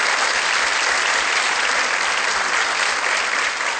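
Audience applauding in a hall, dense, steady clapping from many people at the end of a speech.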